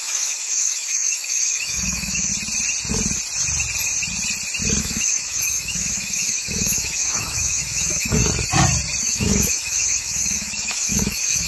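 Leopard growling low and rumbling in irregular bursts as it feeds, starting about one and a half seconds in, over a steady night-time insect chorus of crickets pulsing about twice a second.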